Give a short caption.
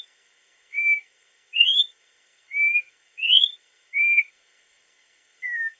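Orange-backed troupial (João-pinto) singing.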